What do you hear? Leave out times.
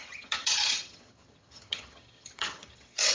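Dahon folding bike being folded by hand: a string of separate metallic clicks, clanks and rattles as the handlebar stem is lowered and the frame hinge folds the bike in half.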